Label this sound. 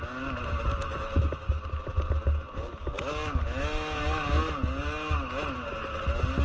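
motorcycle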